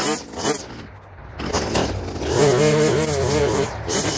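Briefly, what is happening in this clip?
Gas string trimmer being pull-started: a couple of quick cord pulls.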